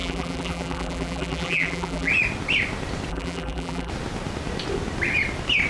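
Ducklings peeping: short, high calls, three in quick succession about two seconds in and two more near the end.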